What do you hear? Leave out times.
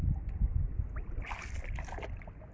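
A few short splashes and swishes in shallow, weedy pond water as a stick is worked among the plants, over a low rumble of wind on the microphone.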